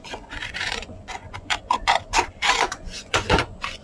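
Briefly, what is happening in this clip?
Kraft cardstock handled by hand: folded, creased and rubbed flat, sliding and scraping over a cutting mat.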